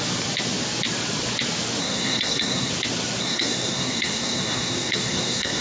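iPhone on-screen keyboard key clicks as a password is typed: about a dozen short, crisp ticks, roughly two a second at an uneven pace, one per key tap.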